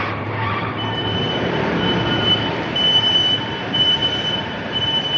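City street traffic noise with a steady high-pitched whine that comes in about half a second in and holds, after a sharp click at the start.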